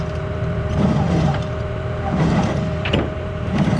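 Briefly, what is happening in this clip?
Rollback tow truck running with its winch paying out cable as the cable is dragged down the bed.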